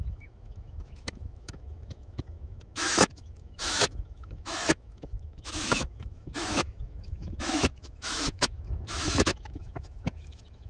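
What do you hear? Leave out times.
Nails being driven through siding panels into the shed's wooden frame.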